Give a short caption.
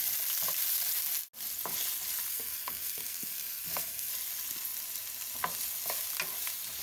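Sliced white onion sizzling in hot oil in a nonstick frying pan, with short clacks of stirring.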